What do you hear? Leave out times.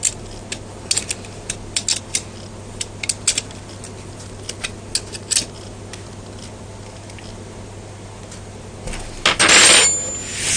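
Steel 10 mm combination spanners clinking against each other and against the bolts of the rotator casing as its nuts are done up by hand: a quick run of sharp metallic ticks.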